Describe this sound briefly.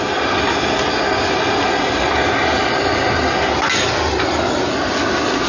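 Portable gas torch on a canister burning with a steady hiss, its flame heating the motorcycle frame so it can be bent lower.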